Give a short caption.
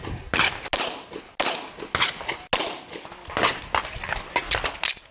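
Semi-automatic pistol fired in an irregular string of about a dozen sharp shots, some in quick pairs, heard from the shooter's own position.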